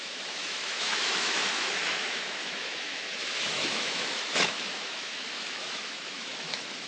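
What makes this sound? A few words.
waves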